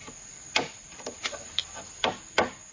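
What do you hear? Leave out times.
Steel woodworking chisel being driven into a wooden beam by repeated blows, chopping out the waste between saw kerfs.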